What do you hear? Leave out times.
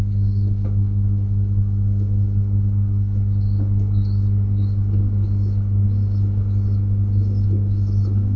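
Steady low electrical hum, the loudest sound throughout.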